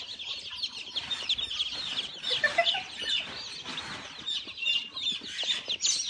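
A crateful of baby chicks peeping, with many short, high chirps overlapping without a break.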